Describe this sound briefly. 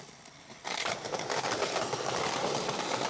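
Skateboard wheels rolling over rough paving, with sharp pops and clacks of the board's tail and landings.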